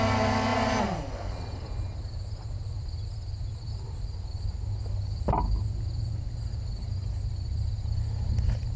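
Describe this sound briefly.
Holy Stone HS700D quadcopter's brushless motors and propellers humming as it hovers, the pitch wavering slightly.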